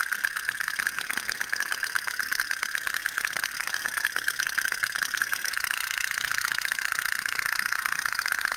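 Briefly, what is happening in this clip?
Tin phat-phat (pop-pop) steam boat sputtering with a fast, even putt-putt rattle: its candle-heated boiler is driving out steam through one pipe and drawing water in through the other.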